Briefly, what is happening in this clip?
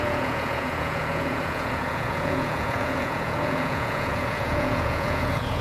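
A 2001 GMC C7500 medium-duty truck's engine running steadily at idle.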